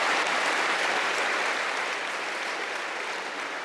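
Audience applauding, a dense steady clapping that slowly dies away over the few seconds.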